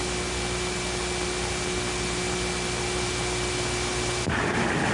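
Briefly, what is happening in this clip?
Old film soundtrack with no speech: a steady hum with fixed tones under a faint hiss.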